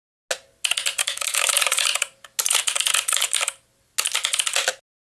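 Computer keyboard typing: one keystroke, then three quick runs of keystrokes with short pauses between them, stopping about four and a half seconds in.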